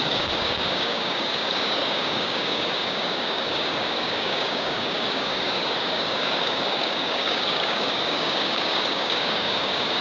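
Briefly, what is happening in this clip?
Fast-flowing river running steadily past the bank: an even, unbroken rush of water.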